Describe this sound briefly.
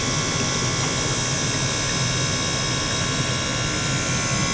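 Small gear pump running steadily, circulating water through a stainless steel bowl, with a constant hiss and several high-pitched whining tones over a low hum.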